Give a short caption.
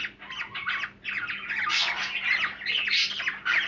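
Cockatiels chattering and squawking without pause, a dense run of short, rising and falling calls: the breeding-stimulation calling played to pet cockatiels to encourage them to mate.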